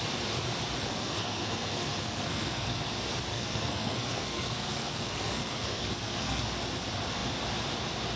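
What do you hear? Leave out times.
Car wash tunnel's overhead drying blowers running, a loud steady rush of air that does not change.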